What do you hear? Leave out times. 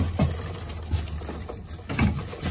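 Motorcycle O-ring drive chain clinking and rattling irregularly, links knocking together as the new chain is pulled through around the front sprocket by hand.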